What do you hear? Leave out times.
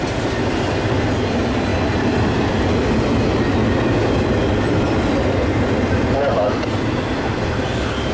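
Intermodal freight train's container and trailer cars rolling past close by: a steady rumble and rattle of steel wheels on rail.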